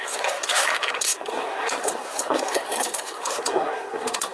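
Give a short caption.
Irregular metal clinks, clicks and rattles from a Geo Tracker's front CV axle and steering knuckle being worked into place by hand during reinstallation.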